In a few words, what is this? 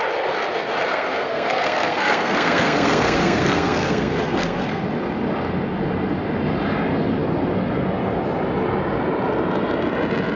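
jet engine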